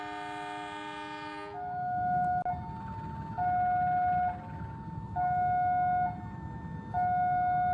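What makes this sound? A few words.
level crossing alarm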